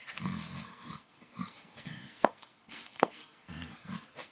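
Cutlery clinking sharply against a plate a few times, with low mouth sounds of someone eating and mumbling in between.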